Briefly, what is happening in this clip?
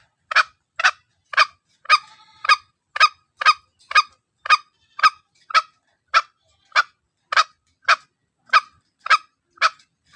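Green junglefowl lure call.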